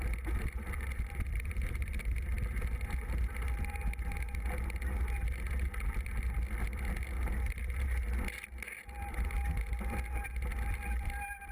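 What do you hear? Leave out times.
Wind buffeting and rattling on a handlebar-mounted camera as a mountain bike descends fast over a dirt trail.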